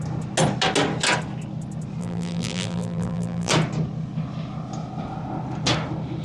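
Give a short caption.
Sharp knocks and clatters.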